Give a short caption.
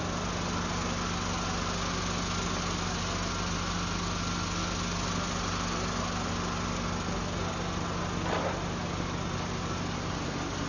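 Tea colour sorting machine line running, with its inclined cleated belt conveyor and tea feeder: a steady low machine hum with a few held tones under a continuous hiss.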